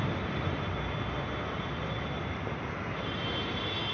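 Steady rumbling background noise, with a faint thin high tone for about a second after the middle.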